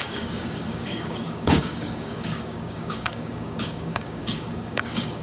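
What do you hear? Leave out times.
A dog gnawing on a hard chew held between its paws.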